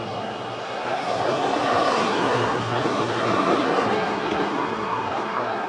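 Street traffic noise: a motor vehicle's engine running, steady with a low hum, getting louder about half a second in.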